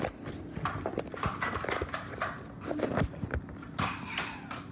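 Scattered knocks and taps at an uneven pace, loudest about three seconds in and again at four seconds.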